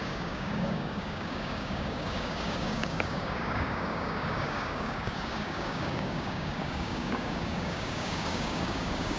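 Floodwater of the swollen Tiber surging in choppy waves, a steady rushing wash of water, with wind rumbling on the microphone.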